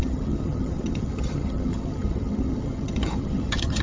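Computer keyboard keystrokes and mouse clicks while a spreadsheet formula is edited: a few scattered taps, then a quicker run of them near the end, over a steady low hum.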